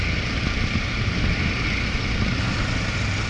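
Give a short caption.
Off-road motorcycle engine running at low speed on a rough gravel track, heard with rushing wind noise on an onboard camera.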